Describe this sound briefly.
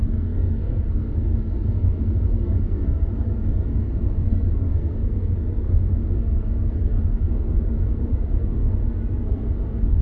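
Steady low rumble of a vehicle driving on a wet motorway, heard from inside the cabin: engine and tyre noise on the rain-soaked road.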